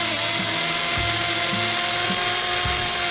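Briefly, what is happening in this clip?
Electric hand drill running steadily and, through a belt, spinning a small grinding stone against the point of a rotating lathe live center: a continuous motor whine with the hiss of the stone grinding the center's damaged tip back to a true point.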